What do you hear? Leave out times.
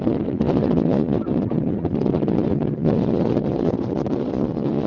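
Wind buffeting the microphone.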